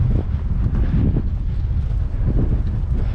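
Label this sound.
shotgun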